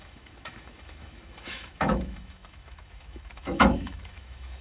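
Two knocks about two seconds apart, the second louder, each with a short ringing decay, as wooden rods hung with sausages are set into a smokehouse's metal frame.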